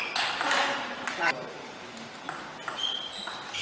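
Table tennis play: short high squeaks from shoes on the court floor and the sharp clicks of the ball off bats and table. About half a second in there is a burst of voices.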